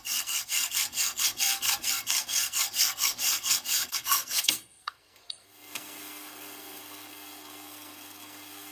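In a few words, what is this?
hacksaw, drill press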